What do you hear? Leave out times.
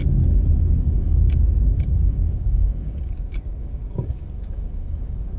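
Car driving slowly along a road, a low rumble of engine and road noise.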